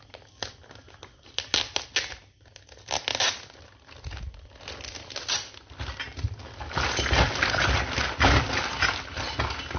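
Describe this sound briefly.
Clear plastic bag crinkling as hands squeeze and shift it, with a bagful of miniature toy kitchen pieces, plastic items and small steel pots, clicking and clacking together inside.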